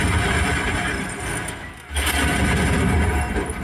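Loud action-film soundtrack playing through cinema speakers: a heavy low rumble of explosions and effects. It drops away briefly about two seconds in, then comes back.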